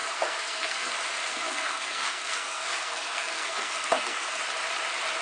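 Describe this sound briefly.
Banana blossom and prawn curry sizzling in a nonstick pan over high flame while a spatula stirs it, with a couple of short knocks of the spatula against the pan. The sizzle is the gravy cooking off until the dish is nearly dry.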